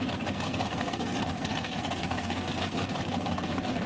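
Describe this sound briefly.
Drag racing car's engine running at a steady idle, loud and even, with no revving.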